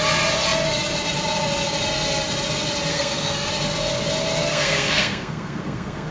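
Crazyflie 2.0 nano quadcopter's four tiny coreless motors and propellers whining steadily in flight, cutting off suddenly about five seconds in as the motors stop.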